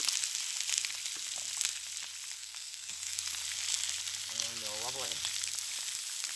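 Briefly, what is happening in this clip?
Chili-marinated chicken thighs sizzling in a wide, shallow pan over a wood campfire: a steady frying hiss with many small pops and spits, as more pieces are laid into the hot pan.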